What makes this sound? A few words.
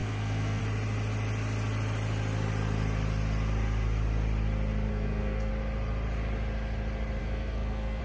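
car engine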